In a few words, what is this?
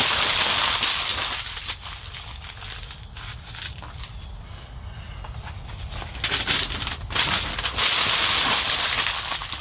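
match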